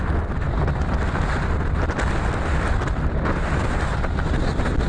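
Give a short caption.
Car driving at speed: steady engine, tyre and wind noise with a strong low rumble.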